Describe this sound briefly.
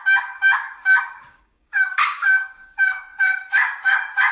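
A three-reed batwing diaphragm mouth turkey call, the Pecker Wrecker Hot Lips, played to imitate a hen turkey.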